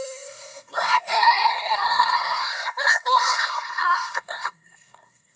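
A young woman's acted hysterical wailing and sobbing: several loud, high-pitched cries whose pitch slides up and down, one held for a couple of seconds, breaking off about a second before the end.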